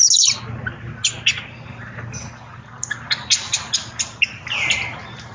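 Newborn macaque crying in distress: one loud shrill scream right at the start, then a run of short high-pitched squeaks and two falling squeals.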